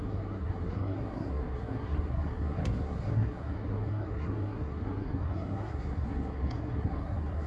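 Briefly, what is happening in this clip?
Car driving at highway speed: a steady low rumble of road and engine noise, swelling and easing slowly, with a few faint clicks.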